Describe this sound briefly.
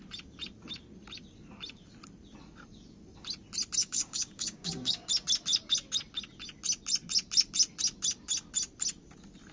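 Scaly-breasted munia fledgling chirping.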